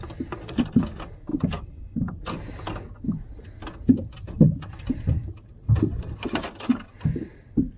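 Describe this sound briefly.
Clatter of a clear plastic tackle tray full of musky bucktail lures being handled, with the lures' metal hooks and hardware clicking and rattling as one is picked out. The clicks and knocks come irregularly, mixed with dull thuds of the tray against the boat.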